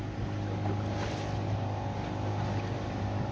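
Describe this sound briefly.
Small open boat's motor running steadily under way, an even low drone that holds its pitch throughout.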